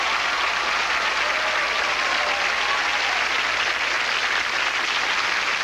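Studio audience applauding steadily.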